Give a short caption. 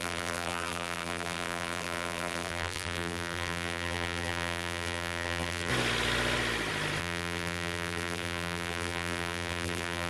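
Small inboard marine engine starting and running with a fast, even beat on a test stand.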